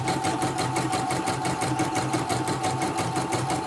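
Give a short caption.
CNY portable embroidery machine stitching a design, its motor running with a fast, even needle rhythm.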